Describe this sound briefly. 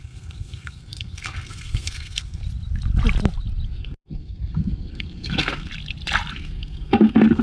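Hands sloshing and squelching through a shallow muddy puddle while feeling for fish, with irregular splashes of water and mud over a steady low rumble.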